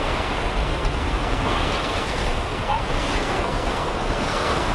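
Waves breaking and washing over a flat rock reef, with wind rumbling on the microphone; a steady, unbroken wash of noise.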